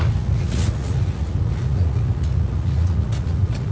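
A steady low hum runs throughout, with a few faint, soft scrapes of a spoon scooping seeds out of a halved cantaloupe.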